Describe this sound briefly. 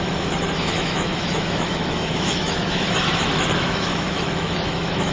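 Steady low hum with a hiss over it: constant background room noise with no distinct events.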